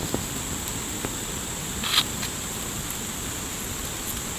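Wood campfire crackling with scattered sharp pops, over a steady background hiss and a continuous high insect buzz.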